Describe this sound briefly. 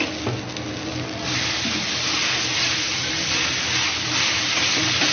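Appam batter of ground rice and urad dal sizzling on a hot dosa griddle as it is ladled on and spread in a spiral.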